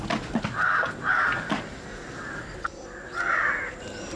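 A crow cawing, three harsh caws: two close together about a second in and one more about three and a half seconds in. Between them come a few sharp cracks in the first two seconds, from an elephant chewing.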